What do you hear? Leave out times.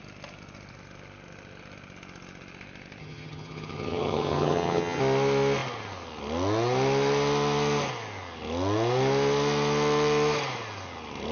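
Maruyama 23cc two-stroke brush cutter engine running on a test start.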